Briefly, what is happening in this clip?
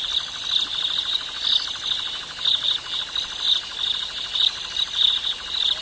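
Steady night chorus of crickets and other insects, a dense pulsing shrill.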